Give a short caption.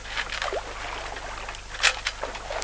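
Water washing and slapping against the hull of a small sailing yacht moving under sail through choppy water: a steady wash with irregular short splashes.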